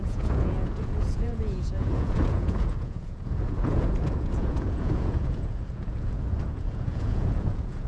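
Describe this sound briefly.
Storm-force wind battering a tent, heard from inside: a loud, continuous low rumble of gusts with frequent sharp flaps and cracks of the tent fabric.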